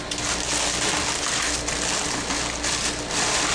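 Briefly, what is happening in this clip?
Boxed soap bars and paper packing being handled and shuffled into a shipping box: irregular light taps, scuffs and paper crinkles.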